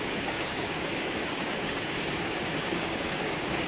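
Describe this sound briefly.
Steady rush of flowing stream water with a constant high hiss above it.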